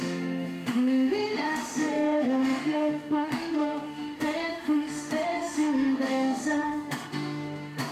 Diagonal, Barcelona, Espagne - chanteuse de rue
une chanteuse de rue à la station métro Diagonale
a street singer at Diagonale metro station
Barcelona, Spain, 14 March 2019, ~19:00